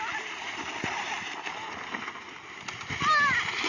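A steady rushing noise runs throughout, and a high-pitched voice calls out briefly a little past three seconds in.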